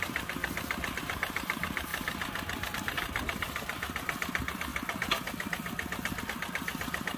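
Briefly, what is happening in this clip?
Kubota tractor's diesel engine running steadily at a constant speed.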